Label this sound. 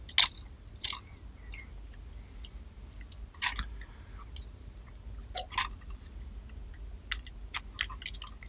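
wire handling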